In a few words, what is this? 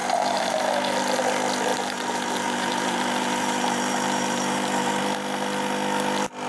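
coffee machine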